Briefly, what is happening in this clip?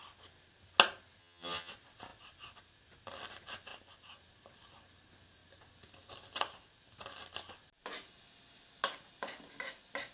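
Kitchen knife chopping onion on a wooden cutting board.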